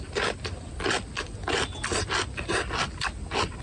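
A person chewing a mouthful of crisp raw cucumber, with faint, irregular crunches several times a second.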